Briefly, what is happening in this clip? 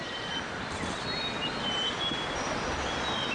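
Forest dawn ambience fading in from silence: several birds singing short whistled, gliding phrases over a steady background hiss.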